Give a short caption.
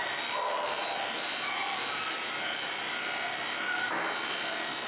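Electric grooming clippers running with a steady high whine as they shave a rabbit's belly fur, preparing the abdomen for spay surgery, with a few brief louder rasps as the blade bites into the fur.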